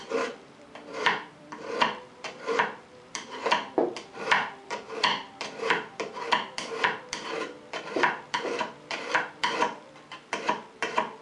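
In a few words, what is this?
paint scraper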